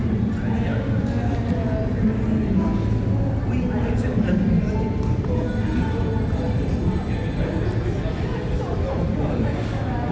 The Lobby of a Liner, North Atlantic Ocean. - Lobby
The main lobby of a liner, the pursers office, the tour office, double staircase two decks high, ceiling four decks high, grand, smart and the social meeting place on the ship. The casino, shops without price tags and the ship's bell are present. You are greeted here when you board the ship and directed to the lifts just along the main concourse. Sometimes a string quartet, pianist or harpist plays. A jumble sale is held on the concourse every week and is packed.
MixPre 3 with 2 x Beyer Lavaliers.